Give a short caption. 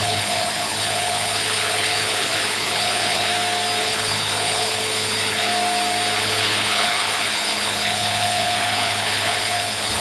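Radio-controlled model helicopter in flight: a steady whine of its motor and spinning rotor blades, holding a fairly even pitch with small swells in level as it manoeuvres.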